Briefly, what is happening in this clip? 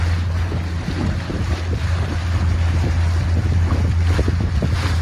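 A moving boat's motor droning steadily low, with water rushing and splashing along the hull and wind buffeting the microphone.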